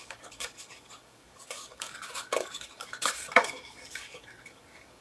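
Cardstock box being folded and pressed together by hand: light crinkling, rustling and small taps as glued tabs and corners are lined up. The loudest tap comes about three and a half seconds in.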